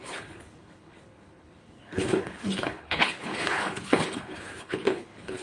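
Fabric folding shopping bag being handled, its cloth rustling and rubbing in a run of irregular scrapes starting about one and a half seconds in.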